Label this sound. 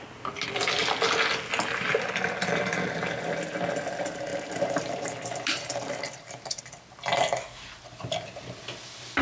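water pouring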